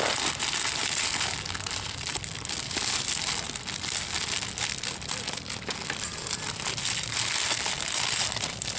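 Thin plastic bag of sliced bread crinkling as it is handled and opened, with a sharp click about five and a half seconds in.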